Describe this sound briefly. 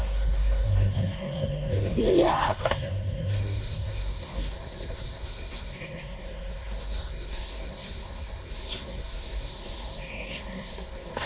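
Steady, high-pitched drone of insects chirring outdoors, with low rumbles underneath.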